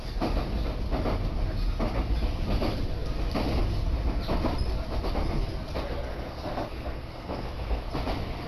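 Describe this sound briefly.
Inside the cabin of a Kintetsu Gose Line train running between stations: a steady rumble, with the wheels clicking over rail joints throughout.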